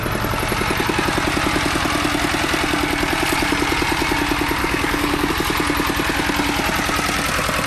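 Small two-wheel walking tractor (iron buffalo) with a single-cylinder diesel engine, running steadily with a rapid, even chugging beat.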